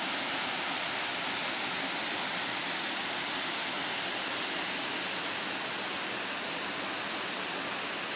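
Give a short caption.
Tiered waterfall pouring over rock ledges.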